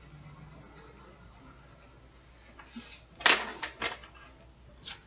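Hand and colored pencil working on a sketchbook page: quiet background, then a loud burst of rustling and knocking strokes on the paper about three and a half seconds in, followed by two short clicks near the end.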